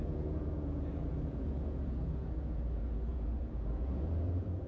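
C7 Corvette's V8 engine running steadily under way: a low, even drone that swells briefly about four seconds in.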